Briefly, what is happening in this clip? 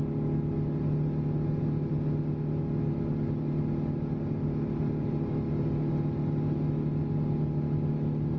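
Cabin noise of a Boeing 777 climbing after takeoff: its GE90 turbofan engines at climb power give a loud, steady drone of several held tones over a constant rush of airflow.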